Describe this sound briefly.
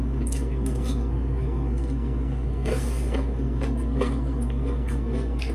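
Close-up eating sounds: wet chewing and mouth smacks on rice and raw vegetables.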